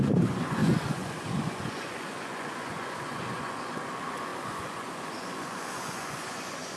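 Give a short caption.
Gusty wind buffeting the microphone in irregular low rumbling bursts.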